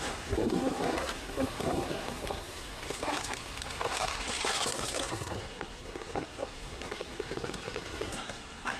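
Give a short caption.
Water sloshing and splashing during a car wash, in irregular bursts with scattered clicks and knocks.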